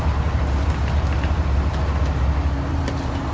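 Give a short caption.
Scania N94UD double-decker bus on the move, heard from inside the passenger saloon: a steady low engine drone with body rattles and clicks.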